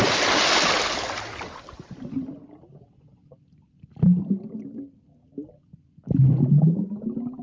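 A person plunging into water from a capsizing kayak: a loud splash that fades over about two seconds, then muffled underwater gurgling and bubbling in a few short bursts, with a sharp click about three and a half seconds in.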